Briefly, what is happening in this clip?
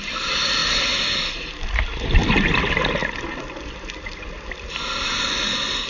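Scuba diver breathing through a regulator.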